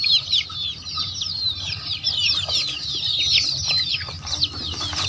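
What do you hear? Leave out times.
A flock of young country (desi) chicks peeping continuously, many short, high cheeps overlapping.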